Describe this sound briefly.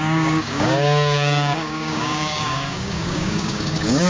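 Kids' micro dirt bike engines running and revving as the bikes ride past, the pitch rising and falling with the throttle.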